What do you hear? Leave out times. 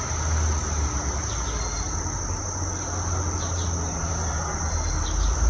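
A steady, high-pitched insect chorus drones on without a break.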